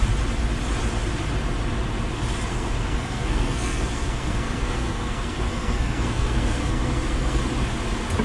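Car interior noise while driving on a wet road: a steady low engine and road rumble with the hiss of tyres on wet tarmac.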